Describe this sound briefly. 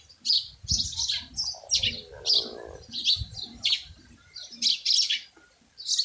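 A chorus of small birds chirping rapidly and continuously.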